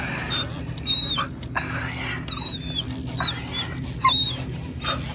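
A dog whining: short high-pitched whines repeated every second or so, over a steady low hum.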